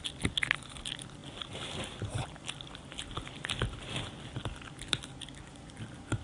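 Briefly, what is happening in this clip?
French bulldog gnawing and chewing a hard dried cow-stick chew.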